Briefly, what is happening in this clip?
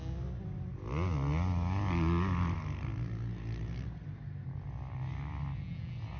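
Small 50cc two-stroke KTM dirt bike engines revving hard, their pitch rising and falling over and over as the throttle is worked through jumps and turns.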